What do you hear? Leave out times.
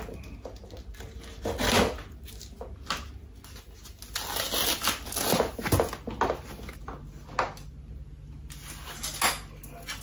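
Hand assembly of a bicycle: irregular clicks, knocks and clatter of metal bike parts being handled and fitted, with stretches of rustling from packing material.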